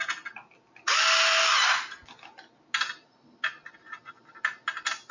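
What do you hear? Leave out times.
Black+Decker cordless electric screwdriver tightening screws into a metal drive bracket.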